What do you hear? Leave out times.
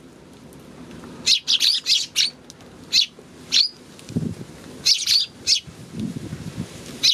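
A flock of Eurasian tree sparrows chirping at close range in quick bursts of short, high chirps, with soft low thuds between the bursts.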